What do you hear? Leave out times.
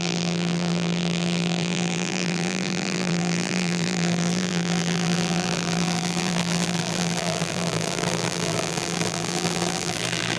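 Pulling tractor's engine at full throttle during a pull.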